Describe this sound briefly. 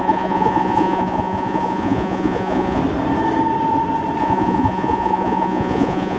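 Interior of an SMRT C151 metro car running at speed: a steady rumble of wheels on rail and the car body.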